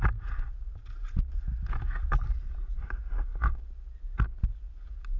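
A GoPro action camera being handled and moved: irregular knocks and rubbing against its housing over a low rumble.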